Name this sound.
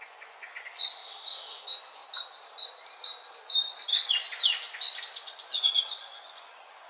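bird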